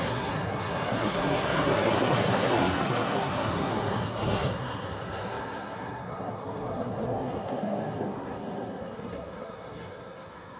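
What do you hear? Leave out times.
Road vehicles, a van, a bus and cars, driving over a railway level crossing one after another, each pass a swell of engine and tyre noise that rises and fades.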